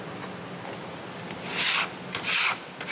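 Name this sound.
board scraper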